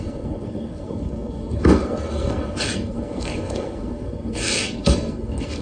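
Knife slicing raw venison into thin steaks on paper over a countertop: a sharp knock about one and a half seconds in, a short scraping hiss later on and a few soft taps, over quiet room tone.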